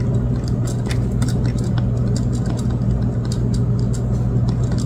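Pen writing on planner paper: faint, irregular little scratches and taps of the pen tip, over a steady low hum.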